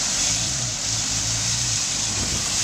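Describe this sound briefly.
Jeep Wrangler engine running steadily as it drives into and through a river, over rushing water and wind noise on the microphone.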